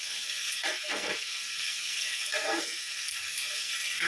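Thick paneer curry sizzling steadily in a kadai over a gas flame, with a few brief knocks, the loudest near the end.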